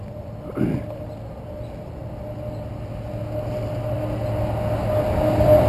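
An engine running with a steady drone, growing steadily louder as it draws near. A short falling squeak about a second in.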